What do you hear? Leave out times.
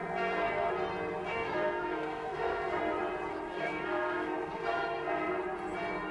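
Church bells of Saint-Gervais ringing together in a continuous peal, several bells of different pitch striking in overlapping strokes.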